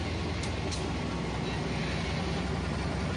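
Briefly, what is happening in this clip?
GE CC203-class diesel-electric locomotive passing slowly at close range, its diesel engine running with a steady low drone.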